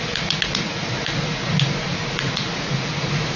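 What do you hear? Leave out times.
Tail-cap push-button switch of an aluminium zoomable LED flashlight clicking about a dozen times.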